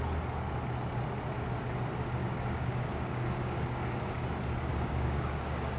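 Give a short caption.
Steady low drone of heavy vehicle engines running, mixed with road traffic noise.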